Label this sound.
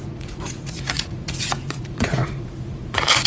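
card pack wrapper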